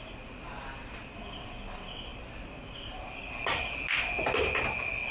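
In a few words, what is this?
pool balls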